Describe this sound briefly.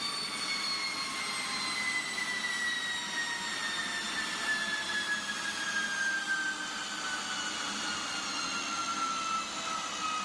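Airesearch Garrett GTP 70-50 gas turbine spooling down after shutdown: its high whine falls steadily in pitch as the rotor coasts down.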